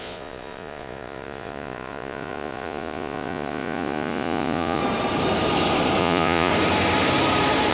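GB Railfreight Class 66 diesel locomotive 66702, its EMD two-stroke V12 engine running as it approaches and passes close by at the head of a coal hopper train. The engine grows steadily louder over about five seconds, then holds loud as the locomotive and the first wagons go past.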